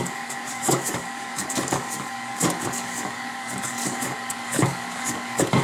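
KitchenAid Artisan stand mixer running at low speed, its flat beater mixing sugar, eggs and vanilla in a stainless steel bowl: a steady motor whine with irregular clicks and knocks.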